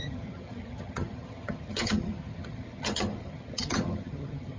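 Sharp mechanical clicks of a diesel locomotive's notched throttle and dynamic-brake controller handle being moved: one click about two seconds in, two just after three seconds, and two more near four seconds.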